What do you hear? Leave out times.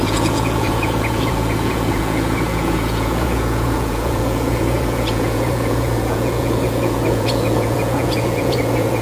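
A steady, low engine drone that holds one pitch throughout, with small birds chirping now and then.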